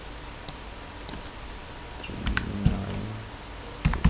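Computer keyboard keys tapped while a number is typed: a few scattered clicks, then a quick run of keystrokes near the end.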